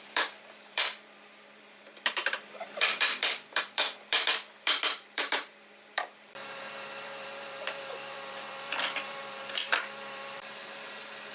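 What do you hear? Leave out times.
A steady hum.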